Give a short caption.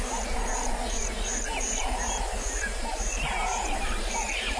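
Evening bush ambience: insects chirping in a high, even pulse, over a steady low hum.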